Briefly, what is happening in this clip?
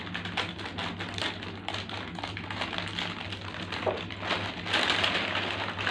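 Plastic snack packets and their cardboard box being handled as a strip of packets is pulled out.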